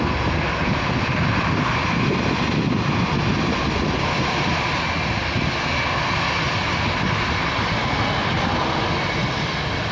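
Rolls-Royce Trent 7000 turbofans of an Airbus A330neo running steadily as the airliner taxis: a constant engine roar with a faint steady whine over it.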